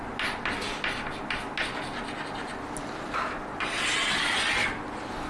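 Chalk writing on a blackboard: a run of short taps and scratches as letters are written, then one longer scraping stroke of about a second, about three and a half seconds in.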